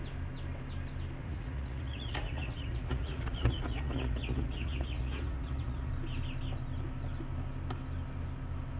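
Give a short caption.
Many chicks peeping throughout, short high chirps that slide downward, over a steady low electrical hum.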